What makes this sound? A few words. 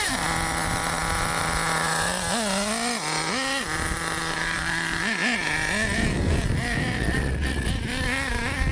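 RC car engine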